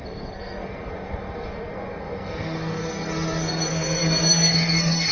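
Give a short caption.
Railway wheels squealing on the rails.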